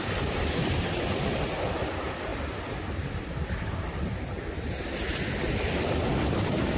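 Small sea waves breaking and washing up a sandy beach, the wash building to its loudest a little before the end. Wind buffets the microphone with a low rumble underneath.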